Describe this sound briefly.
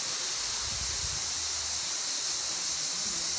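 Waterfall rushing steadily, a constant hiss of falling water with no let-up.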